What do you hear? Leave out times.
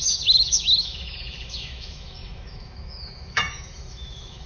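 Two sharp knocks in quick succession, a spatula against the stainless steel pan, and one more knock later. Between and after them, birds chirp in quick repeated runs.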